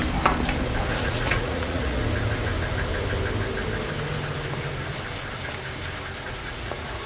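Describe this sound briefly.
Wood lathe running while a drill bit held in a keyed drill chuck bores into an ebony blank.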